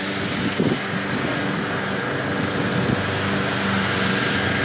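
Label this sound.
toy tractor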